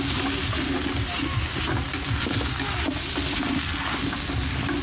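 Onions, carrots and potatoes sizzling as they are sautéed in a stainless steel pot and stirred, with scattered light scrapes and taps of the utensil against the pot.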